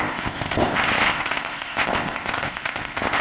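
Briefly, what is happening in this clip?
Aerial fireworks going off.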